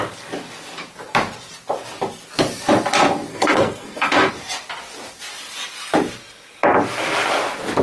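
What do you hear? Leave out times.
Pine panels, a wooden saw guide rail and quick clamps being handled on a workbench: a string of sharp wooden knocks and clatters, with boards scraping as they slide over each other.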